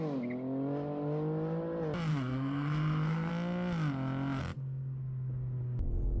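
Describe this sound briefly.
BMW G80 M3's S58 twin-turbo straight-six, fitted with SSR race downpipes, rumbling at low revs.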